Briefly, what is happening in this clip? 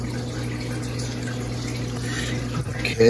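Wet white acrylic paint being spread over a canvas with a plastic spreader.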